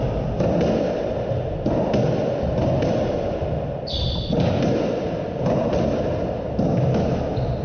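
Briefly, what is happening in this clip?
Squash rally: the ball strikes rackets and the court walls in sharp cracks at an uneven pace, with several short high squeaks from shoes on the wooden court floor, over a steady low rumble.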